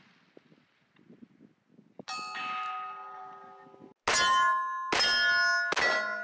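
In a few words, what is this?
gunshot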